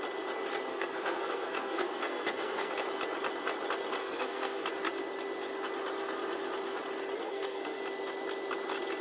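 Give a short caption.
JR West KiHa 122 series diesel railcar running, heard from the driving cab with the sound sped up to double speed: a steady whine from the engine and drivetrain.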